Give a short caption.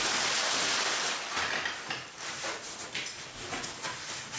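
Cardboard packaging being handled on a workbench.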